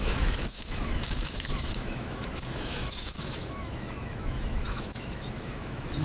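Loose mixed birdseed rustling and crunching in several short bursts as a gloved hand presses a peanut-butter-coated pine cone into a bowl of seed.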